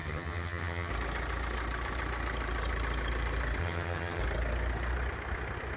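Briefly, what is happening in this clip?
McCormick International B275 tractor's four-cylinder diesel engine running steadily under load as it pulls a mounted plough.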